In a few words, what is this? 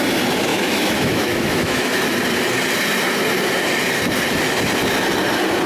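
freight train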